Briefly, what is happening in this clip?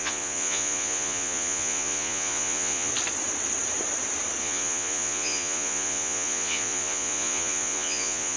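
Steady high-pitched insect chorus droning without a break, with a few faint clicks and taps.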